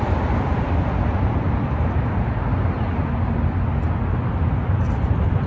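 Wind blowing across the microphone: a steady low rumble.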